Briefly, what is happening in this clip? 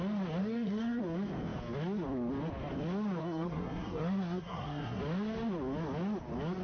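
Motocross dirt bike engine heard close up, loud, its pitch repeatedly rising and dropping as the rider opens the throttle, shifts and backs off around the track.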